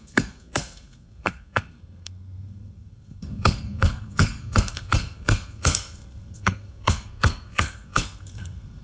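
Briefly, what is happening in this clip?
Small axe chopping a wild cherry spoon blank held on a stump block.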